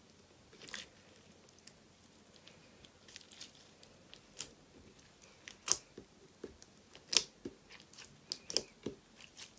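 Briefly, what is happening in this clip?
Hands kneading and squeezing glittery clear slime in a glass dish.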